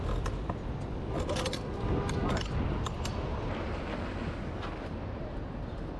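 City street traffic noise: a steady rumble with scattered sharp clicks and rattles close by, and a faint high whine starting about three and a half seconds in.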